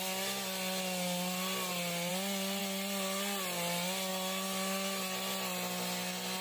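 Stihl two-stroke chainsaw running at full throttle as it cuts through a manglid log, its pitch dipping briefly several times as the chain bites under load. Near the end the revs fall sharply as the throttle is let off.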